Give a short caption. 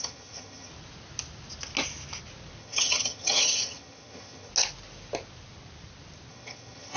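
Paper handling: short rustles of stiff folded paper as cut-out paper ears are glued into an origami corner bookmark, with about five sharp clicks or taps in between.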